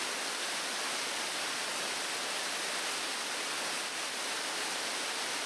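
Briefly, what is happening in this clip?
Waterfall cascading in many streams over a mossy rock face and splashing into a shallow rocky pool. It makes a steady, unbroken rush of white water, bright and hissy, with little deep rumble.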